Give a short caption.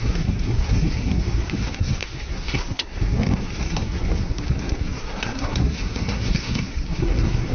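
Mountain bike descending a dirt singletrack at speed: wind buffeting the action camera's microphone, with tyres on dirt and the bike's knocks and rattles over bumps.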